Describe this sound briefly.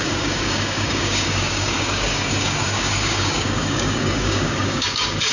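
Mutton and bottle gourd curry simmering in a covered wok on a gas burner: a steady sizzling hiss over a low hum.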